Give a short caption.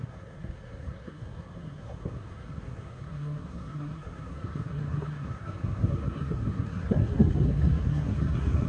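Diesel engine of a Kubota DC-70 tracked combine harvester running.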